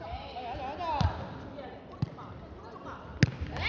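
A jokgu ball being kicked and bouncing on the court during a rally: three sharp thuds about a second apart, the loudest near the end. Voices call out faintly in the background.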